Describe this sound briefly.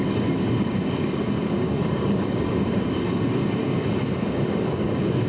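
ICE 1 (class 401) high-speed train pulling out slowly past the platform: a continuous, steady rolling noise of wheels on rail with a few steady high whining tones.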